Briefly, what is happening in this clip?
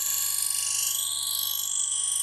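Belt-driven grinding wheel running with a steady motor hum and tone, as a folding knife's steel blade is drawn across it in light passes to regrind the edge bevel.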